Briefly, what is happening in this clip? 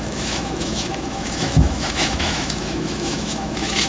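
Rustling and handling of a burlap drawstring bag as a sheathed knife is pulled out of it.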